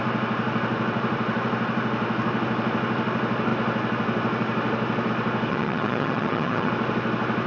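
Semi truck's diesel engine idling steadily, heard from inside the cab, with a fast even pulse.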